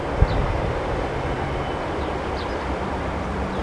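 Steady road noise of a lorry driving past at a distance: a low rumble with a hiss. A short thump about half a second in, and a few faint bird chirps.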